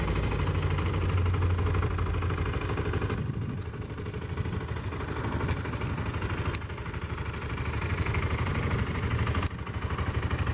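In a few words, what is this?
motorcycle engine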